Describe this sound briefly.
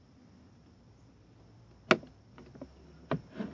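Plastic glove box of a 2006 Toyota RAV4 being pushed back up into the dash: a few faint rattles.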